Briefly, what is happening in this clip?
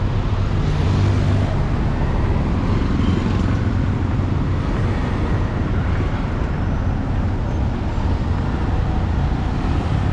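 City street traffic: engines of passing vehicles running in a steady hum.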